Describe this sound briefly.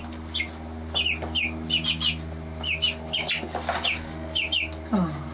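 Cuckoo Marans chicks peeping over and over, short high notes that fall in pitch and come in quick clusters.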